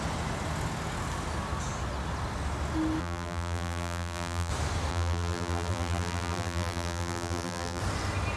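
A steady low rumble under a faint hiss, unchanging throughout.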